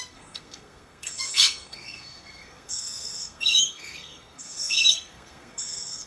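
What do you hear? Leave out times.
Magpies calling repeatedly.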